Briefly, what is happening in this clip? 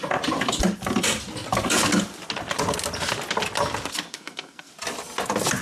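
Foam ICF blocks and rebar being handled and set in place: irregular knocks and thunks with rubbing and scraping of foam.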